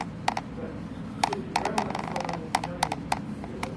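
A series of irregular sharp clicks and taps, about a dozen, thickest in the middle, over a steady low hum.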